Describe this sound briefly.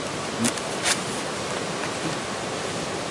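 Steady, even rushing noise.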